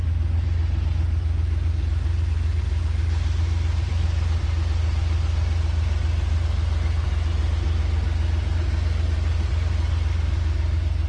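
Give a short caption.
The 1955 Chevrolet 3100 pickup's 355-cubic-inch big-cam V8 idling steadily with a deep, even rumble.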